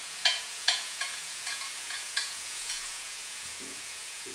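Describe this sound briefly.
Hot oil sizzling steadily as food fries.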